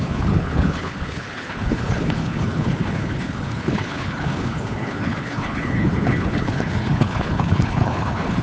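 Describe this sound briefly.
A horse's hoofbeats on sand arena footing as it canters.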